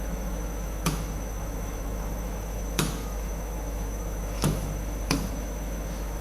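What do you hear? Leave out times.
Light taps of a finger and stylus on an interactive display screen, about seven separate taps spread out.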